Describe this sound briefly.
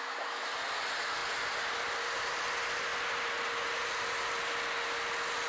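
Shop-Vac wet/dry vacuum running steadily.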